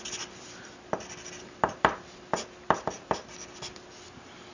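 Wooden pencil writing on paper: scratching strokes, with a sharp tap each time the point comes down on the page, several times.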